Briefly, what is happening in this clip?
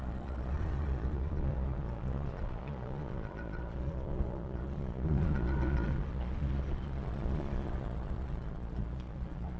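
City road traffic passing alongside a moving bicycle, heard through a handlebar-mounted action camera's microphone with heavy low rumble from wind and riding.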